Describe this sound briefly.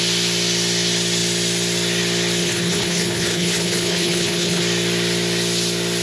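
Sandblaster hissing steadily as it blasts rust off exposed steel rebar, over a steady low hum.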